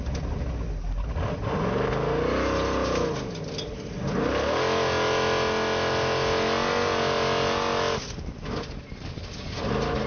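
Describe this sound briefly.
Formula Offroad buggy's engine heard from inside the cockpit, revved hard and let fall again and again.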